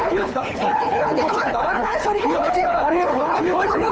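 Several people talking over one another at once, agitated overlapping voices.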